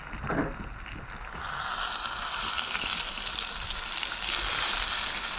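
Floured barracuda pieces frying in hot oil in a cooking pot, a steady sizzle that gets much louder about one and a half seconds in.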